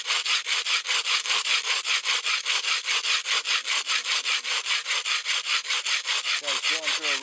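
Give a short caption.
Sand grinding between a spinning wooden hand-drill shaft and stone as the shaft bores a hole.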